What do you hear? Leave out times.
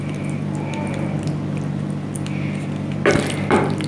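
Wooden spoon scooping cooked rice and green beans from a pan onto a plate: soft scraping and small clicks.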